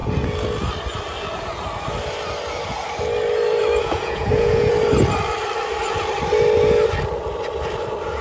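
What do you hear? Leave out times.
Radio-controlled dump truck's electric drive motor and gearbox whining in short on-off bursts as the throttle is worked, with the low rumble of the truck moving over dirt.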